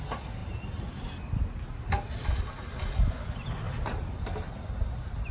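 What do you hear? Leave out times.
A 36-inch landscape rake being worked through top-dressing soil on a lawn, heard at a distance: faint scrapes and a few sharp ticks over a steady low outdoor rumble.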